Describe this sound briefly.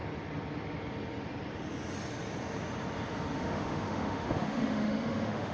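Vossloh G1700 diesel-hydraulic shunting locomotive running as it moves tank wagons past.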